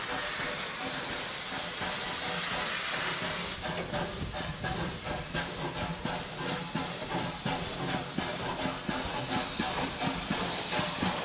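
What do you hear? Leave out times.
Danish class F 0-6-0T steam tank locomotive No. 656 hissing steam steadily.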